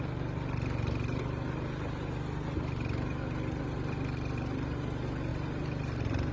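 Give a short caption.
Small single-cylinder engine of a walk-behind power tiller running steadily under load as its rotary tines work through the mud of a flooded rice paddy.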